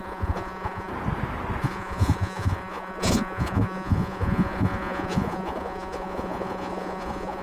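2011 Nissan X-Trail's tailgate shut about three seconds in: one sharp, loud thud, with a few softer knocks after it over a steady outdoor background.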